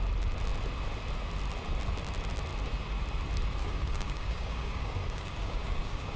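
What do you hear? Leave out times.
Steady background noise with no speech: an even hiss with a strong low rumble and a faint high steady tone, with a few faint clicks.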